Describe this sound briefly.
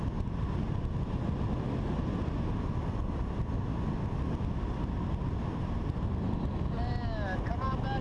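Steady, loud wind noise buffeting the microphone of a camera flying under a paraglider.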